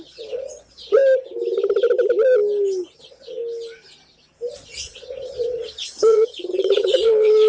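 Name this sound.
dove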